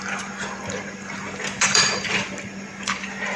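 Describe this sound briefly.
Metal spoon and fork clinking and scraping against a ceramic bowl of noodles: scattered sharp clicks.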